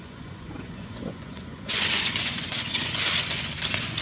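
A sudden loud crackling rustle starts about two seconds in and carries on, over a faint low hum.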